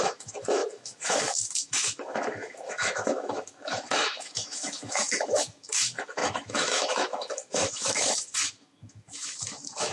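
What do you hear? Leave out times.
Plastic shrink wrap crinkling and cardboard trading-card boxes rustling as they are unwrapped and opened, in a run of irregular crackles.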